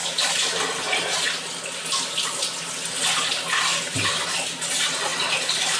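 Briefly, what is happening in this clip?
Kitchen tap running into a stainless-steel sink while leafy bok choy is rinsed under it, water splashing off the leaves.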